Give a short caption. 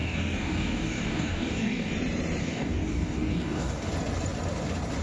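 Yanmar tracked rice combine harvester running, its diesel engine a steady low hum under the dense clatter of the working header and threshing machinery.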